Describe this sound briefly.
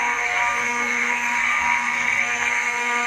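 Simplex fire alarm horns sounding continuously during a horn test, a loud, steady buzzing horn tone with no on-off pattern.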